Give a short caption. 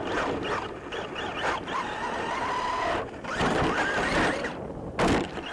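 Radio-controlled off-road car's motor and drivetrain heard from on board: a whine that rises and falls with the throttle, over rattling and knocks as the car runs over the bumpy dirt track.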